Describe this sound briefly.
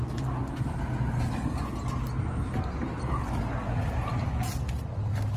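Steady low rumble of outdoor background noise, with faint wavering sounds higher up.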